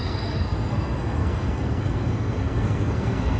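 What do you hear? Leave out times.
Diesel railcar approaching along the track, its engine and running gear rumbling low and steadily and growing louder as it comes closer.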